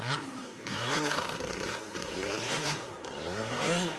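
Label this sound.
dirt bike engine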